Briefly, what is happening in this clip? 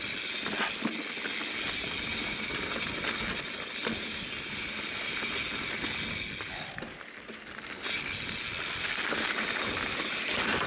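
Mountain bike rolling down a dirt singletrack: steady tyre noise on dirt and loose stones with wind rushing over the microphone, sprinkled with small rattles and knocks from the bike going over bumps.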